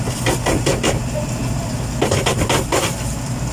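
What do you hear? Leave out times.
Adobo sauce simmering in a frying pan with chicken gizzards.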